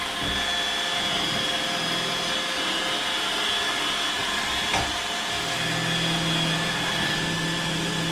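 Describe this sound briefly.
iRobot Roomba 880 robot vacuum cleaning a hardwood floor, its vacuum motor and brushes running steadily with a high whine.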